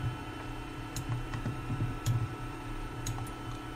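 Computer mouse clicking: about six faint, short clicks at irregular intervals as shots are picked up and dropped in a drag.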